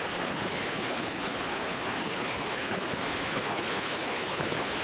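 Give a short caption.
Motorcycle on the move, with heavy wind noise on the microphone.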